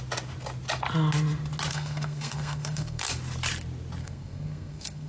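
Planner sticker sheets handled and a sticker peeled from its backing: scattered light paper ticks and crinkles, one sharper click about three seconds in, over a steady low hum.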